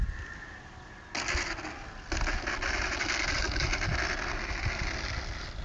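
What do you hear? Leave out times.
Wind buffeting the microphone.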